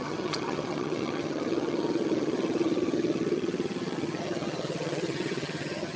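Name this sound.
vehicle engine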